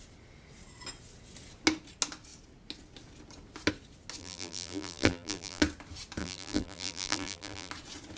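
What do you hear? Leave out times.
A thin rod stirring and poking manure slurry inside a plastic bottle, mixing it for a methane digester: irregular clicks and knocks of the rod against the bottle, with scraping.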